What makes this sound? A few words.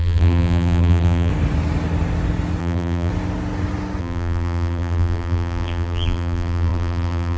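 vehicle engine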